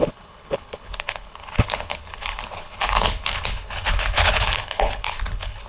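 A kitchen knife sawing through a crisp, charred pizza crust on a plastic cutting board: a run of crackling, crunching strokes that starts about a second in, with one sharp knock a little past the middle.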